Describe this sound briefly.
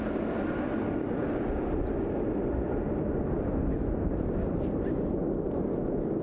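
Airbus A321-211 airliner's CFM56 turbofan engines on final approach.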